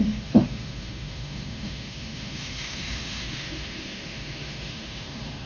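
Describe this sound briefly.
Kato N-scale model train running on the track out of sight.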